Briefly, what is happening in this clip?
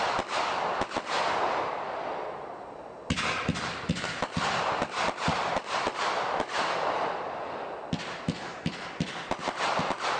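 500-gram consumer fireworks cake firing.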